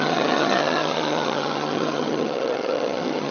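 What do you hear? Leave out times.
ATV (four-wheeler) engine running while riding.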